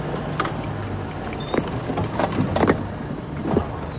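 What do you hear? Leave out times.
A vehicle engine running.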